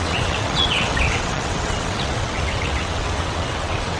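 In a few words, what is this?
wind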